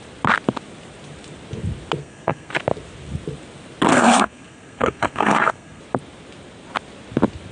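A round netted crab trap being handled: its netting and frame rustle and scrape, with scattered small clicks and two louder scraping rustles about four and five and a half seconds in.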